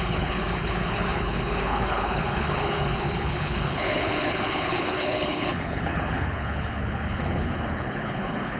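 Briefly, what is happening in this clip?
Small quadcopter drone's propellers running with a steady multi-tone whine.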